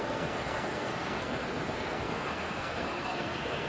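Steady, loud background din at an airport terminal entrance: an even, unbroken wash of noise with no distinct events standing out.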